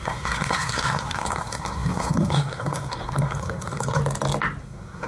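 Boiling water poured from an electric kettle into a small stainless steel saucepan of rinsed green tea leaves: a steady splashing pour that stops near the end.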